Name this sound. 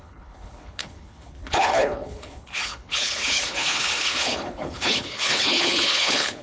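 power drill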